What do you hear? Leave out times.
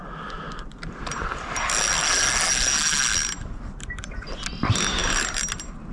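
Ultralight spinning reel being cranked to retrieve line.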